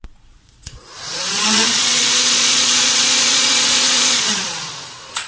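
Canister vacuum cleaner switched on with a click: the motor spins up with a rising whine, runs steadily with a hissing rush of air for about two and a half seconds, then winds down in falling pitch. A sharp click comes about five seconds in.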